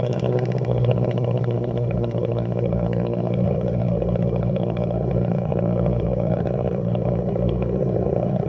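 Subaru BRZ's flat-four engine idling steadily just after starting up, a loud, even exhaust note.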